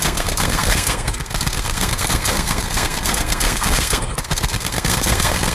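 Dense, rapid crackling bangs like sustained machine-gun fire, running without a break.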